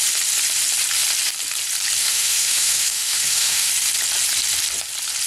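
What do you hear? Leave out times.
Salmon steaks frying in olive oil and melting butter: a steady sizzle.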